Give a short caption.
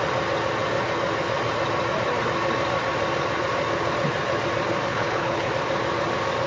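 Lorry-mounted crane's engine running steadily.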